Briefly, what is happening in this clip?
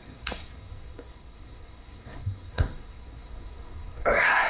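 Scattered sharp metallic clicks and clinks of a wrench on the tight 12 mm cylinder head nuts of a two-stroke Honda CR125 engine.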